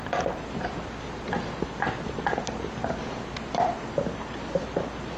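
A Rottweiler gnawing a pork bone: faint, irregular clicks and cracks of teeth on bone, about a dozen, the loudest a little under three and a half seconds in.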